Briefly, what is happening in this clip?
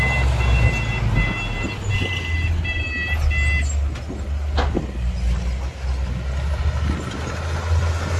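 Heavy diesel earthmoving machinery running with a low, steady engine drone.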